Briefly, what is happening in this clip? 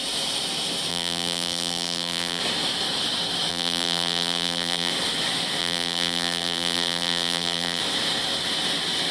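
Horizontal band sawmill running, its blade cutting lengthwise through a log: a steady, unchanging hissing whine, strongest in the high range.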